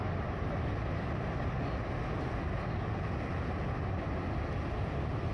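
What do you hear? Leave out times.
Steady rush of the Rhine Falls waterfall and the fast white-water rapids below it, an even, unbroken noise of moving water.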